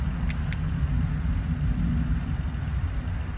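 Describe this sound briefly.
A steady low roar coming from the night sky, with a few faint clicks here and there; the unexplained aerial roaring noise that was heard on the ground.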